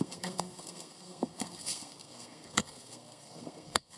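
A hand digging tool strikes loose soil and stones about five times, the loudest strike near the end. A buzzing insect hums steadily near the microphone.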